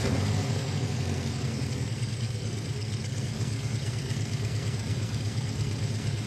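2005 Chevrolet Silverado's 5.3-litre V8, freshly fitted with a BTR Truck Norris camshaft, catching just after the start on its first start after the cam swap and settling into a steady idle. A valvetrain tick is heard that the mechanics call rocker noise.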